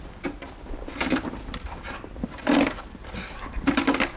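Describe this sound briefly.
Snow shovel scooping and flinging snow.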